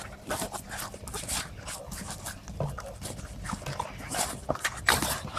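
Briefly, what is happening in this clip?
Several Boston terriers playing rough together, panting, with a string of short, sharp noises throughout.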